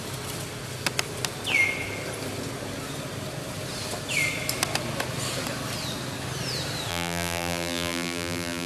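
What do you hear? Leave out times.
Outdoor ambience.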